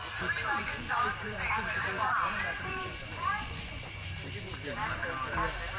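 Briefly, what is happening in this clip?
Several people's voices talking at once, overlapping and indistinct, over a steady high-pitched drone.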